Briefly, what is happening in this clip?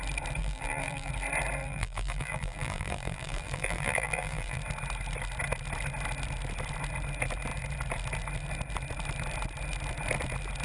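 Mountain bike ridden over a dry dirt trail, recorded through a bike-mounted camera microphone. Heavy, steady wind rumble on the microphone runs throughout, with scattered clicks and rattles as the bike goes over rough ground.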